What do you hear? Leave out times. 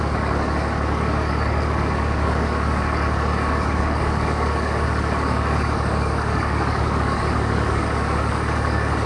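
Ford tractor engine running steadily while pulling a working John Deere 410 round baler.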